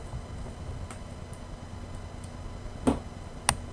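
Steady microphone hiss with four short, sharp clicks, the loudest near the end.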